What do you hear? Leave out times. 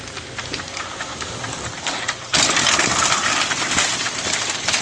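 Mountain bike rolling over a loose gravel road, its tyres crunching on the stones.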